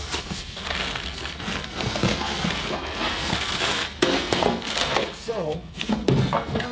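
Plastic wrapping crinkling and rustling against a cardboard box as a boxed unit is lifted out of its carton, with cardboard flaps scraping and a few thumps along the way.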